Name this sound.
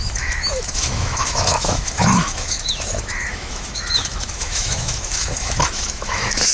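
dog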